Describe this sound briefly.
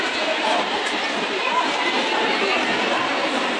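Crowd chatter: many people talking at once in a large indoor hall, a steady babble of overlapping voices with no single voice standing out.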